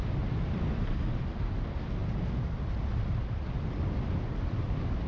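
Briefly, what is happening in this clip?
Wind buffeting the microphone: a steady low rumble with a fainter hiss above it.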